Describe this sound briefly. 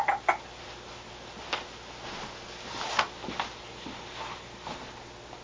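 Speaker cables and their plugs being handled by hand at the back of bookshelf speakers: scattered, irregular quiet clicks, taps and rustles as the wires are disconnected and reconnected.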